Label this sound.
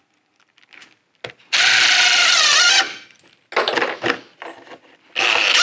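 cordless drill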